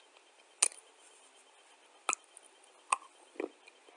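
Crunching bites of dry clay chunks being eaten: a few sharp cracks about one and a half, three and nearly three seconds in, with softer crunches after.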